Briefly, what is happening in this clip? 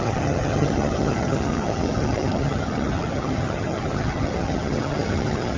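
Ocean surf breaking and washing up a sandy beach, a steady rushing roar, with gusts of wind rumbling on the microphone now and then.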